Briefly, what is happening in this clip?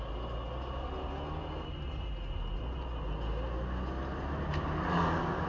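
Engine and road noise heard from inside a car as it pulls away from almost a standstill and speeds up to about 70 km/h. It grows gradually louder as the speed rises.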